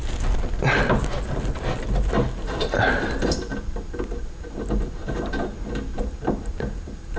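Screwdriver turning Phillips screws out of a steel car trunk lid, with small scratchy ticks and scraping and a couple of sharper clicks in the first half.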